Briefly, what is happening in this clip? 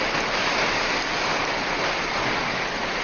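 Muddy flash-flood water rushing past in a steady, even torrent.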